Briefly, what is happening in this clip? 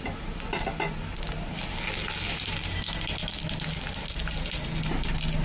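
Whole cumin, fennel, fenugreek and nigella seeds frying in hot mustard oil in a kadhai.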